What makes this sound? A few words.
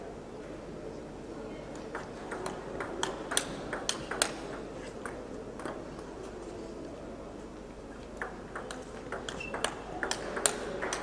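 table tennis ball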